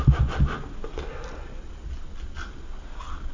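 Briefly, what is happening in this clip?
A person eating a hot piece of fried carp: irregular chewing sounds with quick breaths in and out through the mouth.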